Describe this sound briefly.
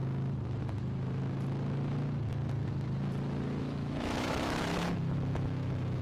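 Harley-Davidson V-twin motorcycles riding, one with a new Jekill & Hyde valve exhaust: a steady low exhaust note, loud throughout.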